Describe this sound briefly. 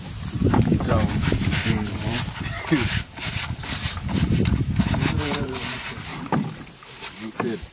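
Several people talking in bursts, with short scraping and splashing strokes between them as a hand brush scrubs the ribbed mat of a gold concentrator box and water runs off into a plastic tub.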